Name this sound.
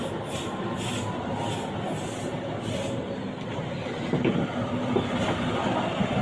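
wall painting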